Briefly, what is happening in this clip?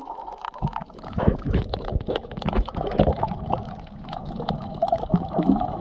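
Underwater water noise heard through a camera's waterproof housing.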